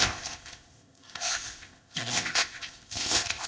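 Chef's knife cutting through crisp romaine lettuce on a cutting mat: a few crunching cuts about a second apart, the lettuce being chopped into half-inch pieces.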